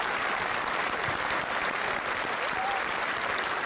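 Studio audience applauding steadily, a dense patter of many hands clapping.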